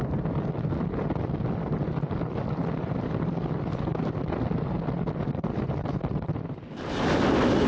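Wind buffeting a phone's microphone on a moving motorcycle at highway speed, with a steady engine drone underneath. About six and a half seconds in it drops briefly and gives way to a louder, hissier rush of noise.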